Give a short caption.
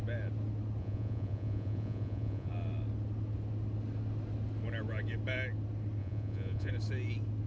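Steady low drone of a Dodge pickup's engine and road noise inside the cab while driving, with short bits of speech coming and going over it.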